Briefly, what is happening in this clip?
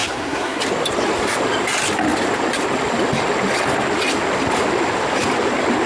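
Hand saw cutting wood in fast, even back-and-forth strokes, in two spells.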